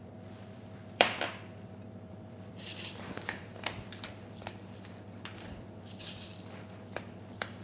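A pepper mill being twisted over a dish, grinding in a series of short gritty rasps with small clicks from about two and a half seconds in. A single sharp knock sounds about a second in.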